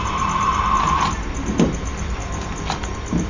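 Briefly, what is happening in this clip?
A metal ladle and spoon clinking against an aluminium saucepan as tea is stirred on a gas stove: about half a dozen sharp, separate clinks over a steady low hum.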